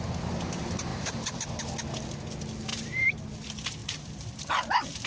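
Black puppies play-fighting: a short high squeal about two and a half seconds in and two quick yaps near the end, over scattered small clicks.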